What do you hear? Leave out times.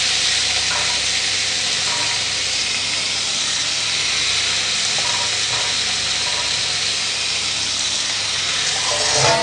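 Metal spatula scraping and tapping against a kadai of frying potatoes and onions.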